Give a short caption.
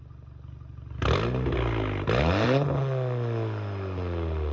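Volkswagen Mk7 Golf R's turbocharged 2.0-litre four-cylinder on a 4-inch downpipe and cat-back exhaust with 5-inch mufflers, free-revved while parked. The revs fall back to idle.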